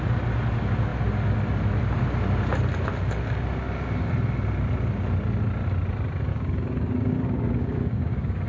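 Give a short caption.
Motor scooter being ridden: a steady rush of wind on the microphone with the engine running underneath.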